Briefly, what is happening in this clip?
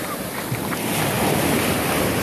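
Small sea waves breaking and washing up a sand-and-shingle beach.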